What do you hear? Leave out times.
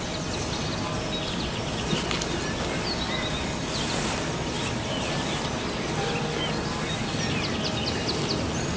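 Outdoor countryside ambience: several birds chirping.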